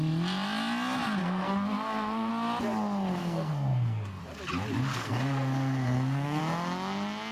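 Rally car engines revving hard as two cars pass in turn, a Renault Clio and then a Peugeot 306. The pitch climbs and falls repeatedly with gear changes and lifts off the throttle, and switches abruptly to the second car about two and a half seconds in.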